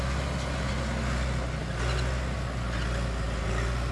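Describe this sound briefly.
Crawler dozer's diesel engine running as the machine drives along.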